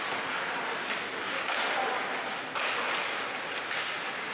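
Ice hockey play: skates scraping the ice under a steady hiss, with three sharp knocks about a second apart from sticks and puck striking the ice and boards.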